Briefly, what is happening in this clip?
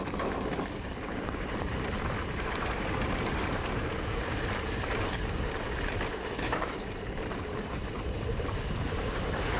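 Wind rushing over the microphone of a mountain bike descending a gravel track at speed, with the tyres rolling and rattling over loose stones.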